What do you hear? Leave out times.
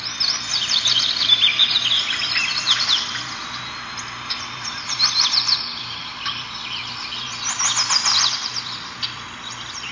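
Pre-recorded songbird chatter played from a small craft soundbox: quick chirps and twittering trills in clusters with short lulls between.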